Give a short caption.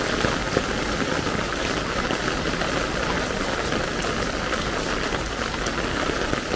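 Heavy rain falling steadily on pavement and street surfaces, a dense even hiss and patter.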